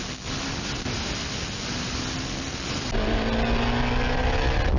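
Turbocharged Mitsubishi Evo engine pulling hard at full throttle, heard from inside the cabin, with a high whine over it that dips briefly twice. About three seconds in it cuts to another engine at full throttle during a highway roll race.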